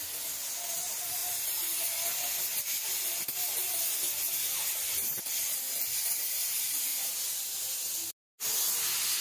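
Gas welding torch flame hissing steadily as it heats and welds an aluminium engine casing. The sound breaks off for a moment about eight and a half seconds in, then the hiss returns brighter.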